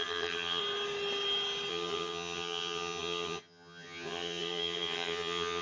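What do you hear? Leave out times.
Grundig VCH 9929 L cordless handheld vacuum running with a steady whine while picking up wood shavings from a fabric car seat.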